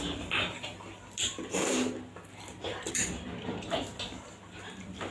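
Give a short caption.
Close-up eating sounds: wet chewing and lip smacking as a person eats rice, curry and boiled egg by hand, with fingers working food on a steel plate. A string of irregular short sounds.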